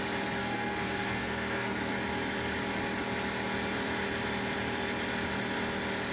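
Air compressor running steadily, a loud even drone with a constant hum.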